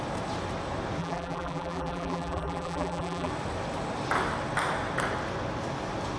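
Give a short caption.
Table tennis rally.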